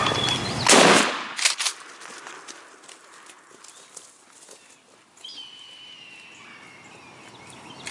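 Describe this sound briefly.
A wild turkey calling in short repeated notes with other birds singing.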